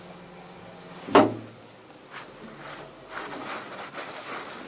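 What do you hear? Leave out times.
A cloth rubbing and wiping over the rusty plate of an electric hot plate.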